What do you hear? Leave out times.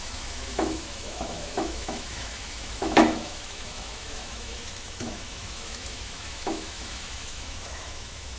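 Battered cauliflower deep-frying in hot oil with a steady sizzle. A wire skimmer and spatula lifting the pieces out clink and scrape against the pan at irregular moments.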